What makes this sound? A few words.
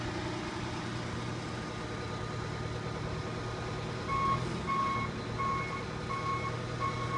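fire truck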